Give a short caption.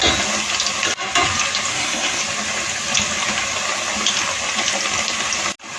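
Cauliflower pakoras in gram-flour batter deep-frying in hot oil at medium-low heat: a steady sizzle with scattered small crackles.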